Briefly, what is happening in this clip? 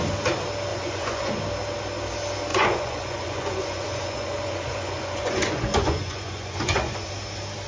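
Canister vacuum cleaner running steadily, with several sharp knocks along the way.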